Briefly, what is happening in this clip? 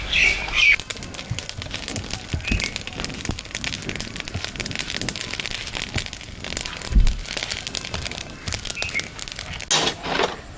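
Birds chirping now and then over wet squelches and clicks of hands working a thick marinade into chicken pieces in a steel bowl.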